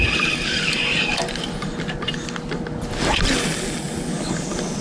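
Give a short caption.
A fishing rod swished through a cast.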